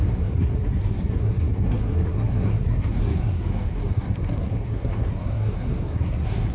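Steady low rumble of a car driving on a snow-covered road, heard from inside the cabin: engine and tyre noise with no sudden events.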